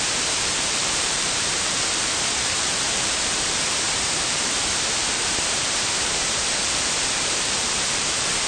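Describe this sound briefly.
Loud, steady hiss of static with no change, strongest in the high end, from a corrupted recording whose sound has broken down to noise.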